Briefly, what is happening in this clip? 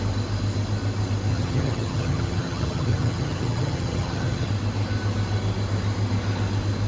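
A steady low machine hum, unchanging throughout.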